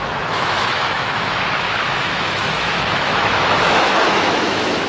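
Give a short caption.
Sea surf breaking and washing up the beach.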